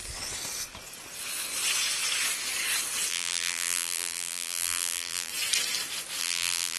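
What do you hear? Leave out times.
Garden hose spray nozzle spraying water over a bunch of fresh greens held in the hand.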